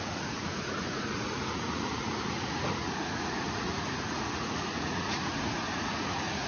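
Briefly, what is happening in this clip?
Mountain stream rushing and cascading over rocks: a steady, loud rush of whitewater, with a few faint knocks.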